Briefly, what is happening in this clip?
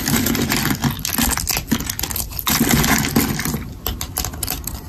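Thin slices of green soap being snapped and crumbled between the fingers: quick, irregular crisp crackles and crunches.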